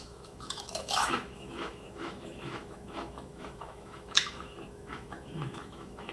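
A person biting into and chewing crisp battered fried food, a few sharp crunches among quieter chewing.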